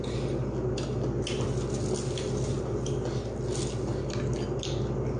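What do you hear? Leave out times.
Close eating sounds: wet chewing and mouth smacks with many short clicks, and the handling of fresh leafy greens being picked off their stems, over a steady low hum.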